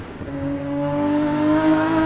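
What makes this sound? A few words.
car engine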